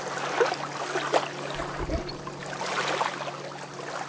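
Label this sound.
ambient drone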